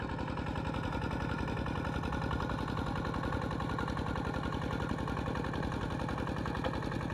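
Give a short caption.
Kubota RT120 single-cylinder diesel on a two-wheel walking tractor running steadily under load as it works a flooded rice paddy.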